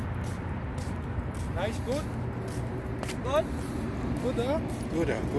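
A steady low rumble throughout, with a few short voice sounds between about one and a half and five seconds in.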